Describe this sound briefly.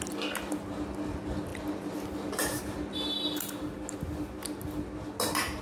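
Metal dishes and utensils clinking and knocking on a table now and then, over a steady low hum.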